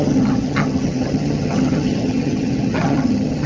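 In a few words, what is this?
excavator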